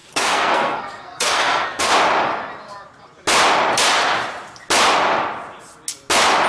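Semi-automatic pistol shots fired one at a time, seven in all, spaced about half a second to a second and a half apart. Each sharp crack rings on in a long echo that dies away over most of a second, the reverberation of an enclosed indoor range.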